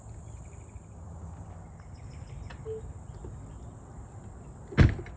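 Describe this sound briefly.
Tesla Model X's powered liftgate and falcon-wing door closing.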